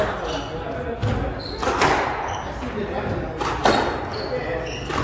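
Squash rally: the ball is struck by rackets and hits the court walls in sharp cracks roughly once a second, with short squeaks of court shoes on the wooden floor between the shots, echoing in the enclosed court.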